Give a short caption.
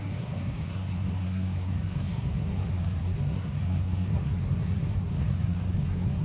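A small motorboat's engine running with a steady low hum.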